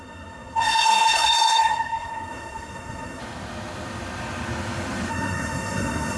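FS E402B electric locomotive sounding its horn once: a single high note lasting just over a second. The locomotive and its coaches then rumble closer, growing steadily louder.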